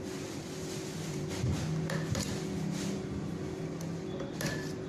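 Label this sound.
drum bearing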